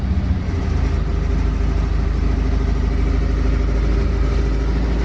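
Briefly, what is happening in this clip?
1975 Mini Clubman estate's A-series four-cylinder engine running, heard from inside the car, just caught after a long struggle to start.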